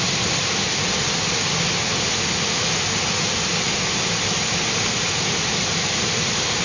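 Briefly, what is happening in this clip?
River water rushing over rocks in rapids: a loud, steady rushing noise that does not change.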